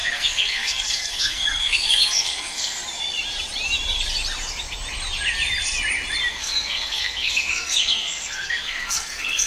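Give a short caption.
A dense chorus of many wild birds chirping, whistling and trilling at once, call over call throughout, with a low rumble underneath that swells and fades.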